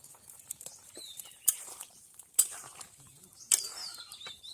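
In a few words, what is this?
spatula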